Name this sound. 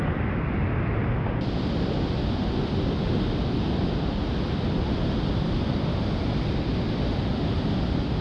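whitewater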